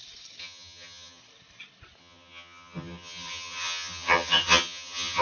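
Sliced red onion sizzling in hot oil in a stainless steel pan as it is sautéed. The hiss is faint at first; a thump comes about two and a half seconds in, then the sizzling grows louder, and near the end a wooden spatula stirs with sharp scrapes and knocks against the pan.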